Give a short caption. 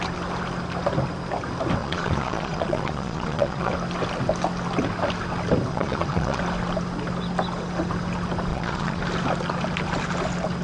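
Bass boat's electric bow trolling motor humming steadily, with scattered light clicks and water slaps at the hull.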